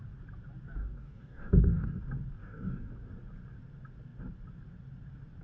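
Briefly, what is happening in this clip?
Canoe being paddled on a creek.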